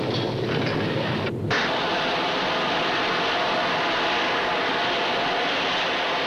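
Oil well blowing out: a deep rumble cuts off about one and a half seconds in, and a steady rushing roar of gas and mud spraying from the wellhead follows.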